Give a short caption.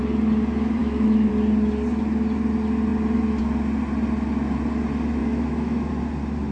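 JCB 205 NXT tracked excavator's diesel engine running steadily under load as the boom swings and the bucket digs and dumps soil. The hum rises and falls a little with the work, with a few faint knocks.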